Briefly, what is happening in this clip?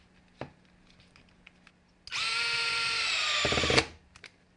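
Small electric screwdriver driving the housing screws of a cordless impact driver, in about seven short runs whose pitch drops as each screw tightens and seats; the first run is the longest. Before that, a few light clicks of parts being handled.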